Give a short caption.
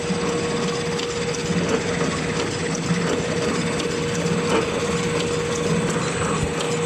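L-fold dispenser napkin machine with two-colour printing running steadily: a constant hum under a dense clatter of small ticks from its rollers and folding parts.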